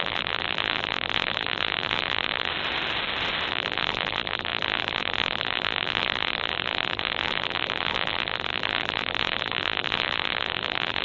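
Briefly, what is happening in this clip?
Loud, steady hiss of static from a faulty audio recording, even throughout with no other sound standing out of it.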